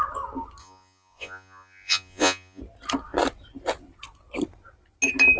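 Close-up mouth sounds of someone eating chicken biryani: wet chewing and lip smacks in short, irregular bursts. About five seconds in there is a short clink, as a spoon is set down in a glass bowl.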